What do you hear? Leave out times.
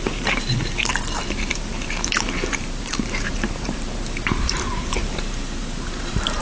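Close-miked eating.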